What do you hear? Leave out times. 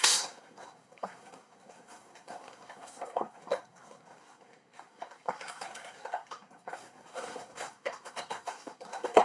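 Irregular small knocks, clicks and scrapes from hand work on a window frame.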